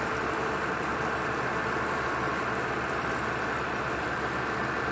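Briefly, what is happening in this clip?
Combine harvester running steadily at working speed, engine and machinery loud and even.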